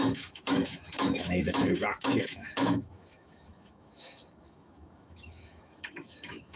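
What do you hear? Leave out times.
Hand tools clicking and clinking against the metal fittings of a boiler being dismantled.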